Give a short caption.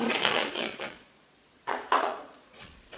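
Hands handling a smartwatch and its packaging on a tabletop, with rustling and scraping in about five short bursts separated by brief quiet gaps.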